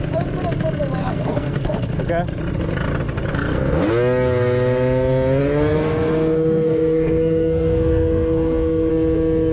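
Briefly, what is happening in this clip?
Gilera Runner 180 two-stroke scooter engine under way.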